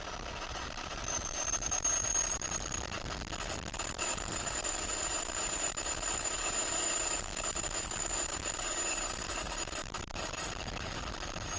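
Zetor Crystal 16145 Turbo tractor's turbocharged diesel engine running under way, with a high turbo whistle. The whistle rises and the engine gets louder about one and a half seconds in, then the whistle falls away near the end.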